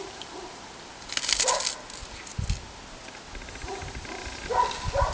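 A dog barking three times: one short bark about one and a half seconds in, then two more close together near the end. A brief hiss comes with the first bark.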